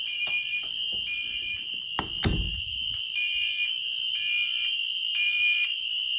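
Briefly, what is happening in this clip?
Fire alarm horns sounding at full volume, set off by a pull station.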